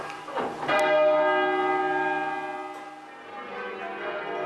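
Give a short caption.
A ring of eight church bells, cast by John Taylor in 1913 with an E-flat tenor. First the tenor is turned over on its own.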